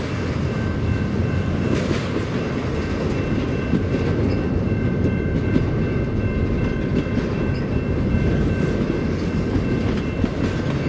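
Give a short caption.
Double-stack container well cars of a freight train rolling past close by at speed: a steady rumble of steel wheels on rail, with the clickety-clack of wheelsets over rail joints and a thin, steady high-pitched ring above it.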